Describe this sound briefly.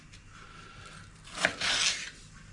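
Kitchen knife cutting through a peeled raw potato and knocking on a wooden chopping board.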